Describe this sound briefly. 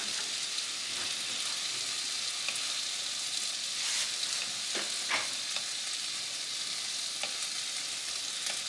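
Meat-stuffed shiitake mushroom caps sizzling in a frying pan, the sizzle building as they are set in one by one.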